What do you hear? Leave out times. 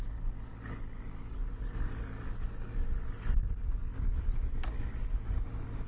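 An engine idling steadily with an even, low hum, over a fluctuating low rumble.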